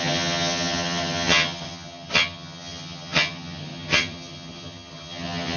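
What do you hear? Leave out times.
An egg sizzling on a hot flat steel griddle, with a metal spatula striking and scraping the griddle in sharp clicks.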